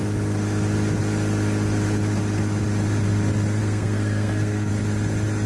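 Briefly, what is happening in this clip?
Motorboat engine running steadily under way.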